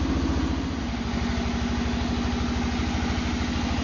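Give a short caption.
Large band saw running steadily with a constant hum, its blade sawing through teak wood.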